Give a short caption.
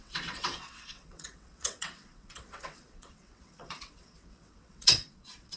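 Irregular clicks and knocks of hand tools and parts being handled.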